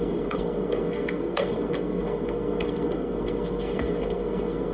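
Spatula scraping batter from the sides of a stainless-steel stand-mixer bowl, with a few light clicks as it knocks the bowl, over a steady mechanical hum.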